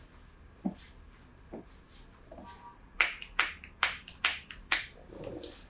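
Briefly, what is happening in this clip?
Irregular handling sounds.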